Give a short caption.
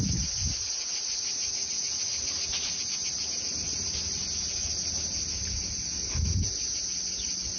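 A chorus of cicadas keeps up a steady high-pitched hiss.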